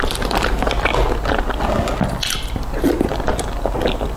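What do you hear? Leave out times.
A person biting and chewing small round food balls in a milky sauce, with many sharp crunches and clicks coming irregularly.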